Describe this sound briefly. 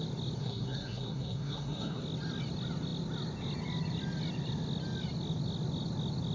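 Crickets chirping in a fast, steady pulsing trill, with a few short bird chirps, over a low distant rumble that slowly grows louder: diesel locomotives, still out of sight, accelerating back up to track speed.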